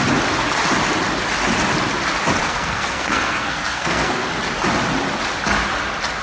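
Pool water splashing from a swimmer's dolphin kicks with a kickboard: a steady churn of splashing with a surge on each kick, a little more than once a second.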